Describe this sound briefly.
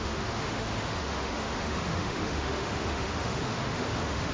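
Steady rush of water from a forest stream.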